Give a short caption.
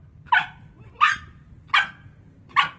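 A dog barking angrily: about nine short barks, the first few close together.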